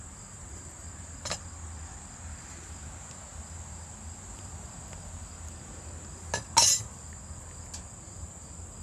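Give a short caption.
A steady high-pitched chirring of insects, broken by scattered sharp clinks of a metal spoon against ceramic plates and a plastic burger press.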